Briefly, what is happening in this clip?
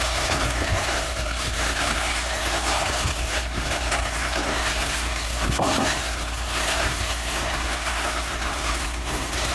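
Plastic-gloved hands rubbing and turning whole raw chickens in a flour coating inside a stainless steel bowl.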